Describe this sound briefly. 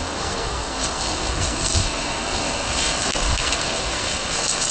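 Steady outdoor hiss with a low rumble.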